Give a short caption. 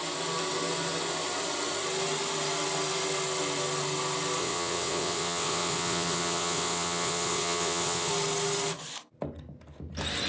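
Cordless drill running steadily with a spear-point tile bit, boring a small hole through ceramic wall tile.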